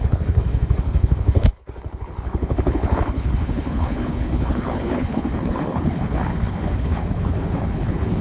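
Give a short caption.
Low, steady rumble of a car driving, heard from inside the car.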